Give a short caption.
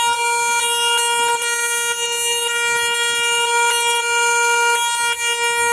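Tesla coil running at around 200,000 volts: its spark discharge gives a loud, steady buzz at one fixed pitch with many overtones.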